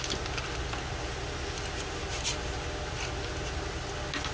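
A few faint clicks and taps from handling a Dremel rotary tool and the plastic coupling nut of its flex-shaft attachment, over a steady low background rumble.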